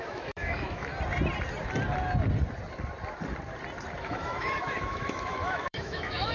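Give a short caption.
Unintelligible chatter of many people at a distance in the open air.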